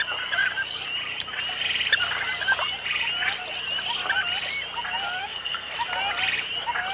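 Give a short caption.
Red-necked grebe chicks peeping.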